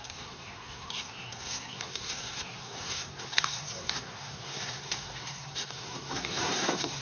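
Footsteps and rustling through grass, with scattered short clicks, and birds chirping faintly in the background; a louder rustle comes near the end. A low steady hum runs underneath.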